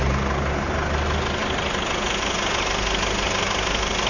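Road vehicle engine running with a low drone that fades about one and a half seconds in, leaving a softer steady engine hum.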